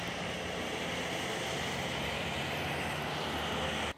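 Steady, loud rushing and rumbling noise, which cuts off abruptly about four seconds in.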